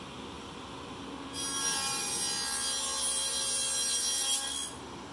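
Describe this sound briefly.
SawStop table saw running with a Freud 8-inch dado stack.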